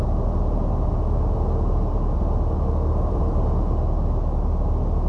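Steady cockpit drone of the Citabria 7ECA's Lycoming O-235 four-cylinder engine and propeller, mixed with airflow noise, throttled back to idle for a gliding descent.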